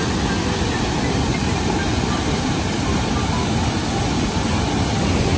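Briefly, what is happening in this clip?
Waterfall in spate after heavy rain: a loud, steady rush of fast, heavy water.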